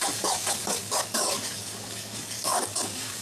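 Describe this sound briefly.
Thick pork curry sizzling in a metal pot while a slotted metal spoon stirs it, scraping and clinking against the pot in repeated bursts.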